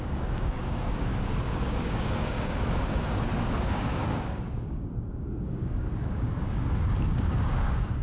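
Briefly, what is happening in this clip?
Wind and road rumble on a camera riding a bicycle through city traffic.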